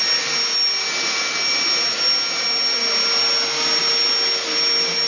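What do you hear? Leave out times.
Electric motor running with a steady high whine.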